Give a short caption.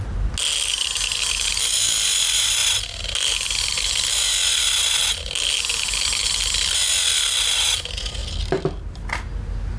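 Angle grinder disc grinding the steel cutters of a chainsaw chain on its bar, in stretches of harsh, hissing metal grinding.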